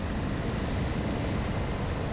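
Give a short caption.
KTM 1290 Super Adventure's V-twin engine running on the move, its note rising and falling, under a steady heavy rumble of wind on the microphone.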